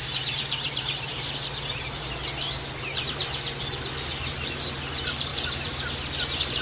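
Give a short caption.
Zosterops white-eyes (pleci) singing in a dense, unbroken run of rapid high chirps and trills, several voices overlapping. A steady low hum sits underneath.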